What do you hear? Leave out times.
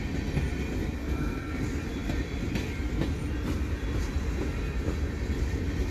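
Freight train cars (autoracks, boxcars and tank cars) rolling past on the adjacent track.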